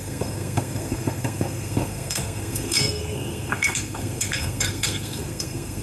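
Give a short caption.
Carom seeds (ajwain) crackling in hot oil in a small aluminium tempering pan.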